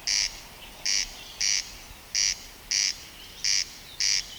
Soundscapes > Nature
CORNCRAKE and other night birds 5
corncrake and other night birds recorded with Zoom H1n